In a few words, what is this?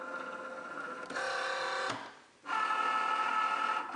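cutting machine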